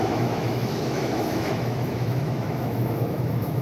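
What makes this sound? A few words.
subway train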